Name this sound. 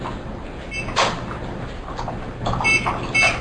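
room tone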